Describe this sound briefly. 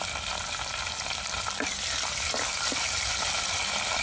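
Green leaves and sliced onion frying in hot coconut oil in a clay pot, tempering the curry.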